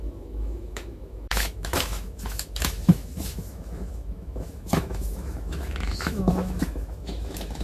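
A cardboard gift box being handled and its fitted lid worked loose: irregular papery scrapes and rustles with light knocks, the sharpest knock about three seconds in.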